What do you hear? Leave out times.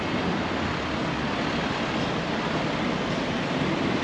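Steady city street traffic noise.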